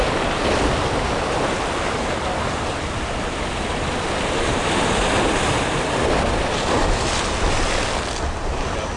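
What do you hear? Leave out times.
Surf washing and breaking over the boulders of a rock jetty, a continuous wash that swells louder now and then, with wind buffeting the microphone.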